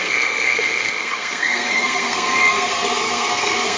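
KitchenAid Professional stand mixer running steadily, its motor giving a constant whine as the beater creams butter and sugar in the steel bowl.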